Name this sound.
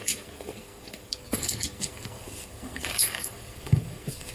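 metal clinking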